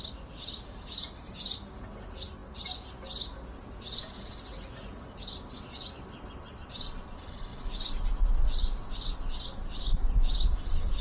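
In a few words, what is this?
bird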